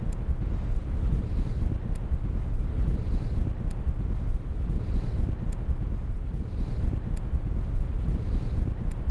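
Wind buffeting an outdoor camera microphone on an open beach: a loud, steady, rough low rumble with no break.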